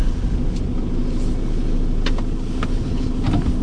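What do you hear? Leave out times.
Land Rover Defender 90 engine running at low speed while the vehicle manoeuvres and turns slowly, a deep steady engine sound.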